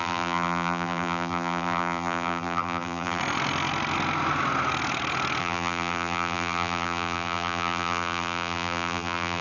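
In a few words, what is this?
tractor engine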